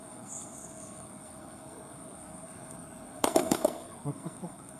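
A young western gorilla clapping her hands: a quick run of about five loud claps about three seconds in, then a few scattered softer claps.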